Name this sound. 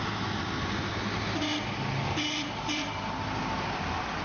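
truck convoy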